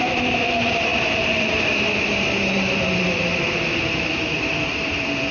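Seibu 2000 series electric train slowing to a stop at the platform: its motor whine slowly falls in pitch and fades, over a steady high tone.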